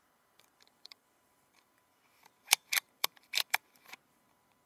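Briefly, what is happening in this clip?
A single sharp rifle shot with a short ringing tail.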